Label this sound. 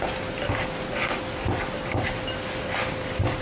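dough scraper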